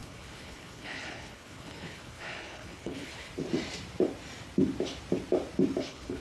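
A person breathing hard between exercises, then from about three seconds in quick rhythmic thumps, about three a second and growing louder, as feet strike the floor in mountain climbers.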